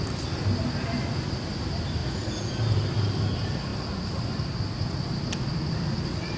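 Steady high-pitched drone of insects, over a low rumble of outdoor background noise, with a few faint clicks.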